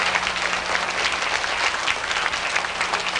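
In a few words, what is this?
applause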